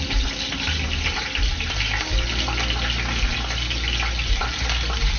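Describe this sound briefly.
Hot oil sizzling in a frying pan as strips of green bell pepper are dropped in to sauté: a steady hiss with small crackles.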